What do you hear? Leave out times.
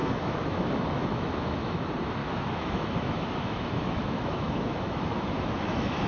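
Ocean surf breaking and washing up the sand in a steady, continuous rush.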